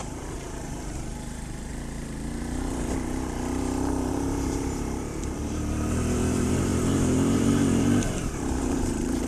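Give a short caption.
Suzuki Intruder 125's single-cylinder engine running under throttle on the move, with wind rushing past.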